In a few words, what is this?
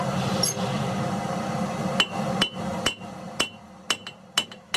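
lathe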